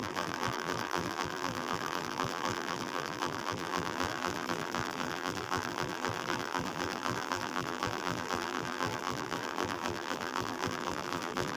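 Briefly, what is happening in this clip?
Engine of a homemade Cambodian farm truck running steadily, with a fast, even chugging that holds the same pace throughout.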